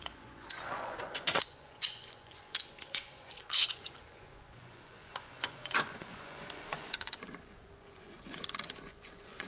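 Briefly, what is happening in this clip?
Hand tools being handled: the plastic engine cover set down into a bin, metal sockets and ratchets clinking as they are taken from a tool-chest drawer, and a ratchet clicking on the engine. Scattered clinks, clanks and clicks.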